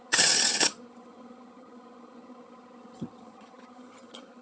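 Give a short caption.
MIG welder striking a short tack weld.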